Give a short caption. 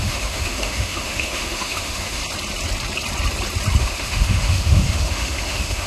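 Small garden pond waterfall spilling over stone ledges into a koi pond, a steady trickling and splashing of water.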